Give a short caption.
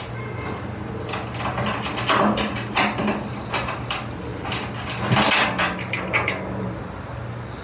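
Scattered light clicks, scrapes and knocks of hands threading a mounting bolt into the lower edge of a Mustang front fender, metal against sheet metal.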